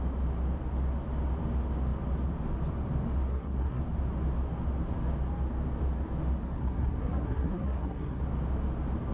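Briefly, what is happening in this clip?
Inside the driver's cab of an NS ICM (Koploper) electric multiple unit running along the line: a steady low rumble of running noise.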